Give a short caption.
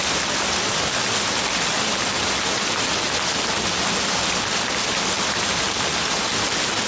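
Gentle rain falling steadily: an even hiss with a fine patter of individual drops, unchanging throughout.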